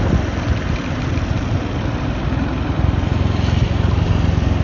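A motorbike on the move: a steady rumble of engine and road, with wind rushing over the microphone.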